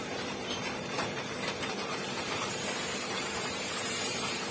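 Steady background hiss with a faint, even hum and a few light ticks.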